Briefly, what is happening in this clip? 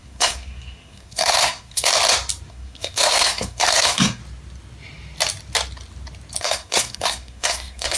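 Aoyan Skewb puzzle being turned fast by hand: runs of quick plastic clicks and clacks in several bursts, with short pauses between them.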